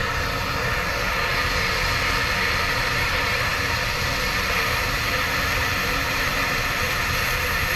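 Handheld blowtorch burning with a steady hiss as its flame is held on a water-filled latex balloon, which does not pop.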